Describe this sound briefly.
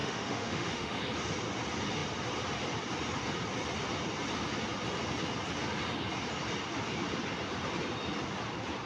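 Goods train's covered wagons rolling past on steel rails.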